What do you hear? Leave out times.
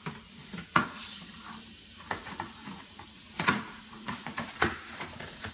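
Kitchen faucet running steadily into a stainless steel sink, with plastic plates clattering and knocking now and then as they are rinsed under the stream and set into the dishwasher rack.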